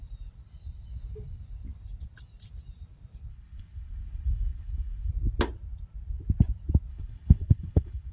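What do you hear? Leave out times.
Low rumble of wind and handling on a phone microphone.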